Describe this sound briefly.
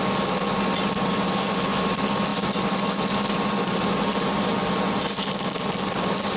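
Skewered chicken gilafi kebabs frying in butter.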